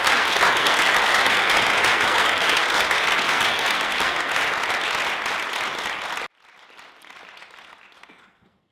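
Audience applauding loudly with many hands clapping. About two-thirds of the way through it drops abruptly to faint applause, which dies away near the end.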